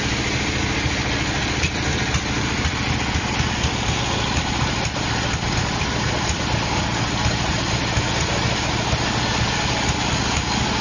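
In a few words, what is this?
sawmill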